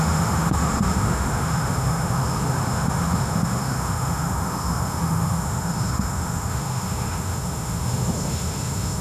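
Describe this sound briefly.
Steady high drone of insects with a low hum underneath and a few sharp clicks.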